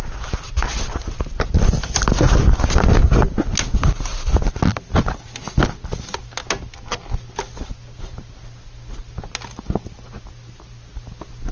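Handling noise from the recording device: rustling with a quick run of knocks and clicks, loudest between about two and four seconds in. After that come sparser, lighter clicks over a steady low hum.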